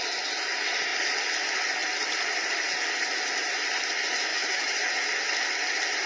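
A large audience clapping in steady, sustained applause.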